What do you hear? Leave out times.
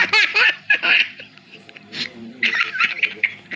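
A young child laughing in repeated short, high-pitched giggles and squeals.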